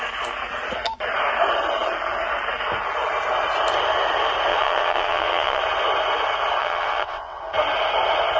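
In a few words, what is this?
radio static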